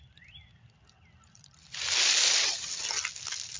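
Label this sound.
footsteps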